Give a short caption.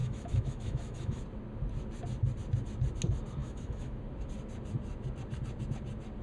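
A cloth rag wet with nail polish remover scrubbed rapidly back and forth over the painted receiver of an airsoft M4 rifle, rubbing the paint off, in runs with short pauses.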